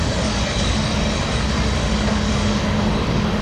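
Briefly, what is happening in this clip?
Diesel-hauled freight train of hopper and tank cars rolling over a steel bridge: a continuous rumble and rattle of wheels and cars.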